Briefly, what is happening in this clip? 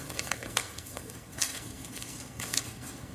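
Hall room tone: a steady low hum with scattered faint rustles and clicks.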